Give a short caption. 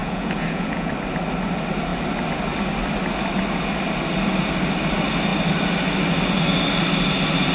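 GVB Amsterdam metro train of M2/M3 stock approaching through the tunnel into an underground station, its running noise growing steadily louder, with steady high-pitched whining tones over the rumble as it draws near the platform.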